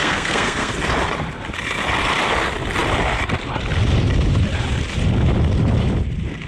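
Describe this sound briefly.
Wind buffeting the microphone of a helmet- or body-mounted action camera at skiing speed, mixed with the hiss and scrape of skis over crusty packed snow.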